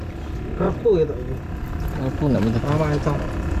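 Indistinct talking from people nearby, in two short stretches, over a steady low rumble.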